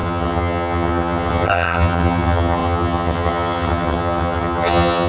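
A man's short pained vocal cry about one and a half seconds in, and a brief breathy sound near the end, from someone undergoing metal-tool blading (scraping) therapy on the armpit and lat, over a steady low background rumble.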